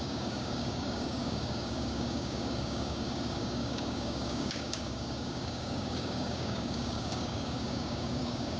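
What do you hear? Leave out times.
JCB 3DX backhoe loader's diesel engine running steadily while the backhoe arm digs and swings, with a few brief knocks.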